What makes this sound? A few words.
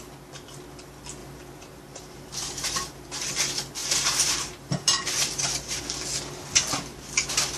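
aluminium foil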